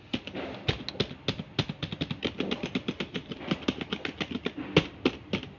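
Typing on a Zebronics ZEB-KM2100 USB keyboard: a fast, steady run of soft key clicks, several a second, quiet enough to be called a very silent keyboard.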